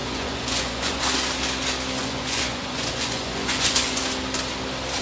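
Masking paper and plastic sheeting rustling and crinkling in irregular scratches as a car fender is masked off for painting, over a steady low hum.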